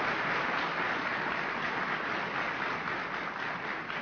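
Audience applauding in a hall, easing off a little toward the end.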